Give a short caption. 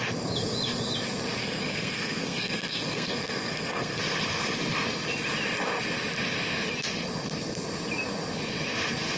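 Steady hiss of a handheld butane torch flame playing on a fidget spinner's metal ball bearing, with a few sharp ticks scattered through.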